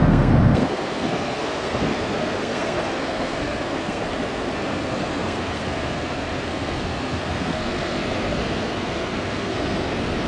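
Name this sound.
ocean surf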